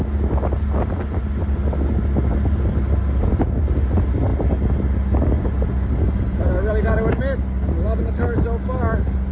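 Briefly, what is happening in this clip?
1951 MG TD's 1250 cc XPAG four-cylinder engine running at road speed, with wind noise on the microphone.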